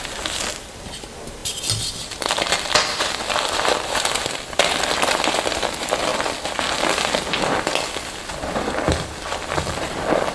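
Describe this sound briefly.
Gym chalk being crushed by hand: dense crunching and crackling as the chalk blocks break into chunks and powder.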